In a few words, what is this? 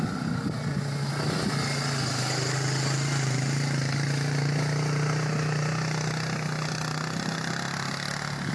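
quad bike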